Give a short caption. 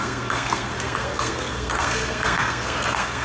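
Table tennis rally.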